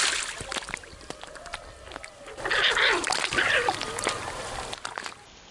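A hooked fish thrashing and splashing at the water's surface while being played on a long fishing pole, in two loud bouts, at the start and about two and a half seconds in, with scattered sharp clicks between.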